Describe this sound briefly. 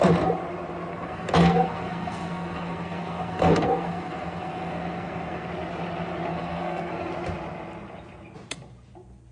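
Alzmetall pillar drill's electric motor switched on.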